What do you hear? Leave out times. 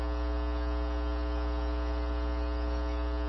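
Steady electrical mains hum with a row of higher overtones, at a low level.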